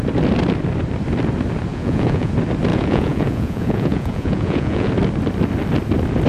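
Wind buffeting the camera microphone in uneven gusts, over the steady wash of breaking sea waves.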